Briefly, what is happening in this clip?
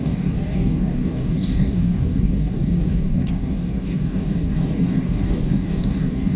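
Car driving along a road: a steady low rumble of engine and tyre noise.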